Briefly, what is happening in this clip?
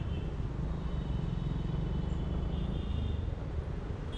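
Heavy city road traffic heard from a two-wheeler in a jam: a steady low rumble of engines and road noise.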